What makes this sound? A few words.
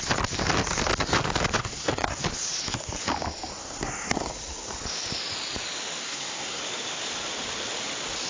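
waterfall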